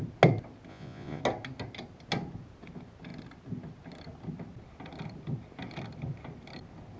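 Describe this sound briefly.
Irregular metallic clicks, clinks and knocks of an electric trailer brake assembly being worked on by hand as its backing plate is taken off the axle to be turned around.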